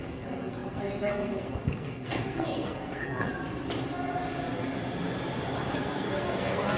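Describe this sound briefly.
Indistinct murmur of voices in a hall.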